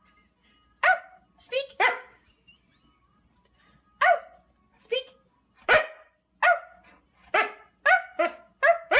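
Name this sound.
dog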